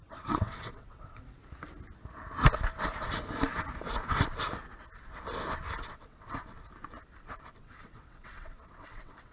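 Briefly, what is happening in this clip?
Scraping and rustling with several sharp knocks as a rusty metal door is handled and pulled open.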